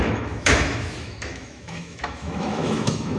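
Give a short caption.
Drawers of a built-in wardrobe being pulled open and pushed shut by hand, sliding on their runners, with sharp knocks as they reach their stops.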